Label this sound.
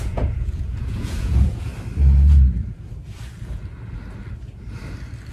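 room tone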